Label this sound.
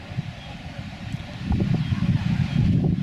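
wind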